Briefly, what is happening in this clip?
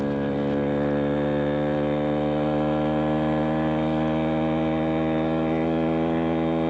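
Kawasaki Bajaj KB 100's 100 cc two-stroke single-cylinder engine running under way as the bike is ridden.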